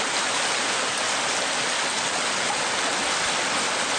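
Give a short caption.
Spring meltwater stream running fast over rocks in small rapids: a steady, even rush of white water.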